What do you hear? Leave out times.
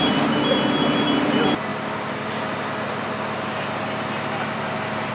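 Fire engine's engine running steadily at idle: a low, even hum. It comes in several short takes joined by abrupt cuts that change its loudness and pitch.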